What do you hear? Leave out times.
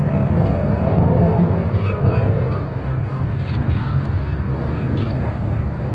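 Low rumble of a passing aircraft, easing off slowly, with faint chirps of budgerigars.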